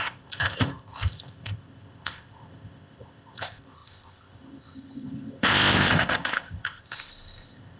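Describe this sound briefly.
Plastic fidget spinner spinning with its arms clicking rapidly against something.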